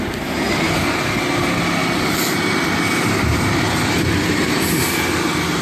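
Refuse collection lorry's diesel engine running steadily, with a thin steady whine over it from about half a second in and a couple of low thuds midway.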